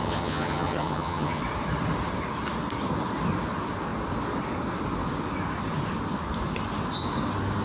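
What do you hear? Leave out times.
Crickets chirring steadily in a continuous high-pitched drone.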